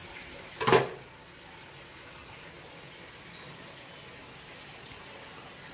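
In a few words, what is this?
pot lid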